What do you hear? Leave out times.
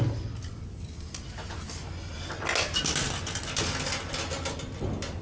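Irregular metallic clicks, clinks and rattles of hand tools and parts in a sheet-metal fluorescent light fixture as the ballast is unfastened with a quarter-inch nut driver and its wires are handled.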